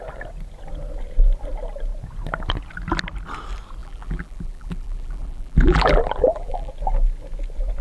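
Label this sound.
water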